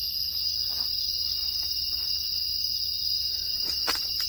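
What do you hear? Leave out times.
Crickets singing in a continuous high-pitched chorus.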